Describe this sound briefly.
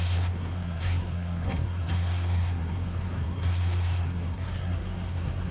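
An engine idling steadily, with several short bursts of hissing sizzle from stick welding on the dumpster's steel.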